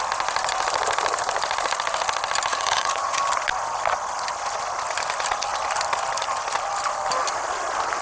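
Hand ratchet with an extension and 13 mm deep socket clicking in quick even ticks while backing out the exhaust manifold heat-shield bolts. There is one sharp metal clink about three and a half seconds in, and the ratchet starts clicking again near the end.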